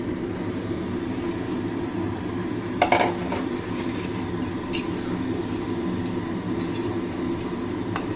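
Metal spatula knocking and scraping in a kadai as fried fish pieces go into the simmering curry gravy, with a louder clatter about two and a half seconds in and a few light clinks later, over a steady low hum.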